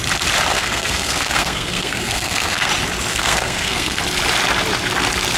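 Fountain water splashing into its pool, a steady hiss.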